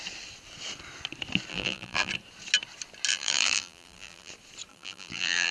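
Scrapes and clicks of a climber downclimbing rock: boots scuffing on stone and metal climbing gear (carabiner, belay device, ice axe) knocking and clinking, irregularly, with the loudest clatter just before three and a half seconds in.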